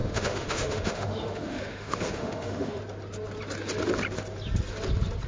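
Doves cooing, with a few light clicks from a wire-mesh cage being handled.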